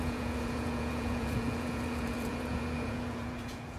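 Steady machine hum, with a constant mid-pitched tone and a faint high whine over a low rumble, easing off a little near the end.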